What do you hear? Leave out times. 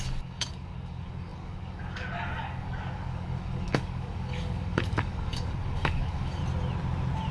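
Outdoor ambience: a steady low hum, with sharp clicks scattered through it and a few short bird chirps.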